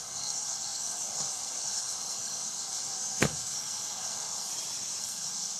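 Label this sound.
car door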